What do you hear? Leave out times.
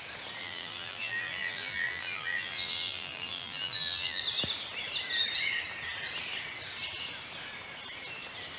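Chorus of several wild birds calling at once: overlapping chirps, quick trills and whistled sweeps, continuous, over a steady outdoor background hiss.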